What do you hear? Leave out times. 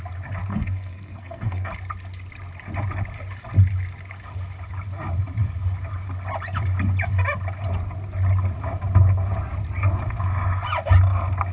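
Water rushing and slapping along the hull of a Lightning sailboat under way, a low rumble that swells and fades unevenly.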